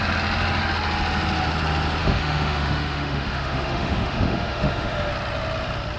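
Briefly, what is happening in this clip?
Renault 110.54 tractor's diesel engine running steadily under load as it hauls a trailer of about 3.5 tonnes of wet seaweed through sticky mud, with a whine above the engine note.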